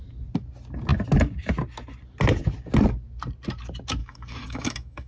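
Light clicks and taps of a diecast model stock car and the small items around it being handled by hand, with two sharper knocks about two and two and a half seconds in.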